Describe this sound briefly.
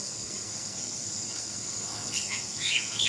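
Birds calling: short chirping notes scattered throughout.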